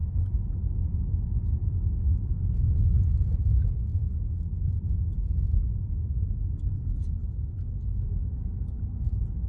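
A car driving, heard from inside the cabin: a steady low rumble of engine and tyre noise, with scattered faint ticks.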